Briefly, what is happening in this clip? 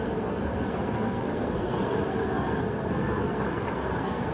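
Steady rumble of a Norfolk Southern freight train's cars rolling past on the rails.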